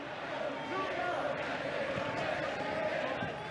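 Football stadium crowd noise heard through a TV broadcast: a steady din of many voices.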